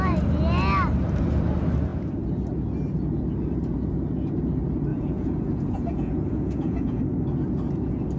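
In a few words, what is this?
airplane cabin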